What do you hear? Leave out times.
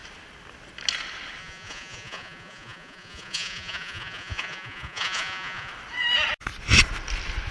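Hockey skate blades scraping and cutting on rink ice in scattered strokes.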